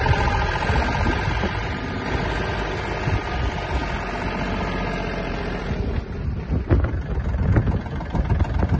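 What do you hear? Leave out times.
Kubota L1-185 mini tractor's three-cylinder diesel engine running steadily as the tractor drives in top gear.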